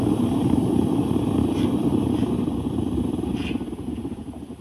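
Propane burner of a small backyard metal-melting furnace running with a steady rush. It fades over the last couple of seconds and cuts out near the end as the propane tank valve is shut.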